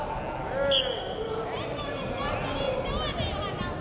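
A referee's whistle blown once, briefly, about a second in, restarting the bout, over voices calling out in the hall.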